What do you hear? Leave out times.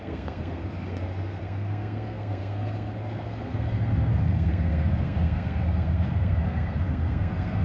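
Freight train cars rolling past at a steady pace, with a continuous rumble and wheel clatter.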